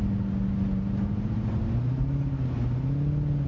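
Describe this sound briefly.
Lazareth LM847's Maserati 4.7-litre V8 running on the move.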